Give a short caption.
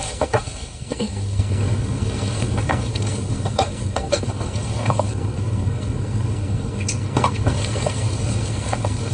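Cooking in a pot: a spoon stirring and clinking against the pan.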